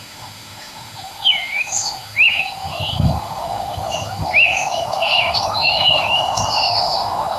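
Small birds chirping and calling in many short notes and quick glides. A low thump comes about three seconds in, and a faint steady rushing sound builds from then on.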